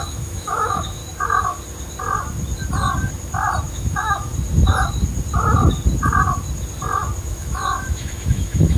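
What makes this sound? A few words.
bird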